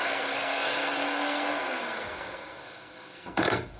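Evolution mitre saw's motor running free after a cut, then winding down with a falling whine about two seconds in. A quick series of sharp wooden knocks follows near the end.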